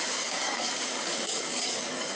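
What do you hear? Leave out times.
Tamarind water with tomato and banana stem pieces poured into a hot clay pot of tempering, hissing and splashing as it hits the hot oil. The hiss fades.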